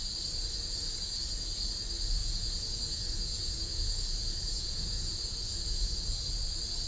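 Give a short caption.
A chorus of insects trilling steadily at two high pitches, with a low rumble underneath.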